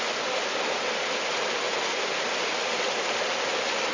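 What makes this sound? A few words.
water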